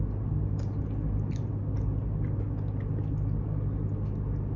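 A person chewing a bite of a kiwi-and-cucumber bagel sandwich: wet chewing with scattered small crisp clicks, over a steady low hum.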